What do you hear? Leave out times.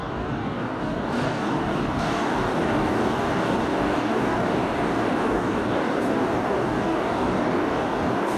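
New York City subway train passing through the station without stopping.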